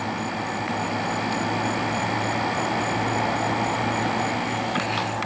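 Steady background hum and hiss, with a faint high pulsing tone over it. A soft click comes about half a second in and a few more near the end.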